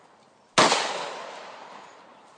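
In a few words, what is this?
pistol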